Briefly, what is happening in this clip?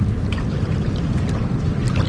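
Small ripples from a calm sea lapping on a sandy shore: many soft, brief splashes and trickles over a steady low rumble.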